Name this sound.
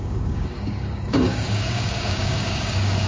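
cooking pot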